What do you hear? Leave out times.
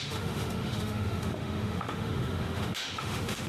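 Plastic pry tool working around an Alienware 15 R3 laptop's display bezel.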